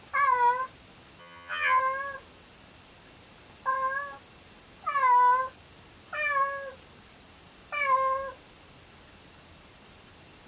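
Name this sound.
cat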